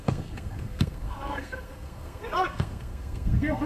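A soccer ball being kicked on artificial turf: two sharp thuds in the first second and a third near three seconds in, with players' distant shouts between them.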